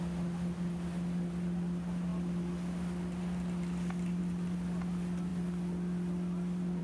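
Motorboat engine running at a steady, unchanging pitch, with wind and water noise.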